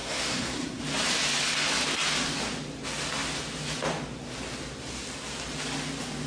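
Bubble wrap crinkling and rustling as it is handled and pulled off a wrapped object, loudest about one to two seconds in, with a single short click a little past the middle.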